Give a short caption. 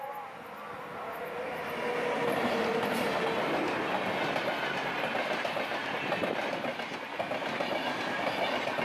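An express train of LHB coaches passing close at speed: a loud, steady rolling rush with rapid clickety-clack of the wheels over the rail joints.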